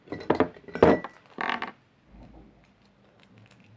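A few short knocks and rustles from a plastic surprise-egg capsule being handled on a wooden tabletop, all within the first two seconds, then only faint sound.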